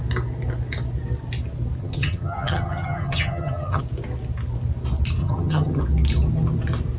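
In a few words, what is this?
rooster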